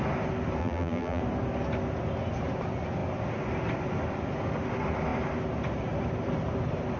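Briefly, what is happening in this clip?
Cabin sound of a Hino AK8 bus's six-cylinder turbodiesel running steadily under way, a constant engine hum with road noise.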